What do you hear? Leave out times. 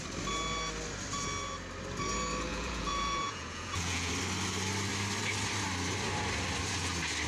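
Caterpillar 938G wheel loader reversing.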